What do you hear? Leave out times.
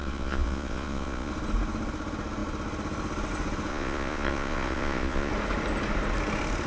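Honda 400EX quad's single-cylinder four-stroke engine running steadily at trail speed, with knocks and rattles as the machine rides over rocks.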